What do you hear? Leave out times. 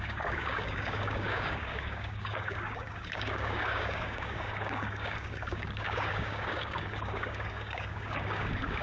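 Water splashing and lapping against a kayak as it is paddled across choppy lake water, with many small irregular splashes over a steady low rumble.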